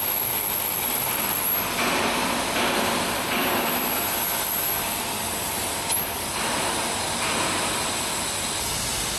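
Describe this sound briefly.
Car-factory paint-shop noise: a steady rush of air and machinery that changes abruptly with each cut.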